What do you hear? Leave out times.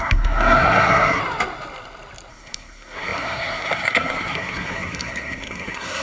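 A scuba diver breathing through a regulator underwater.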